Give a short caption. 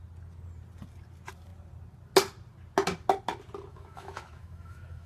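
Several sharp knocks or bangs.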